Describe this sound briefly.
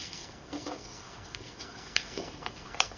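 Paper sewing pattern and cotton wax print fabric being handled and pinned together on a cutting mat: irregular paper rustles with light taps and clicks from pins and fingers.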